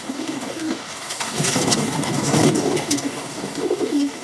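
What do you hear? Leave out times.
Several fantail pigeons cooing over one another in low, repeated warbling calls.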